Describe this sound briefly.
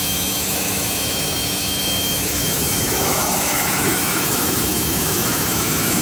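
Craftsman pressure washer running steadily, with a constant hum and whine under the hiss of its high-pressure water jet striking a car's paint and wheel.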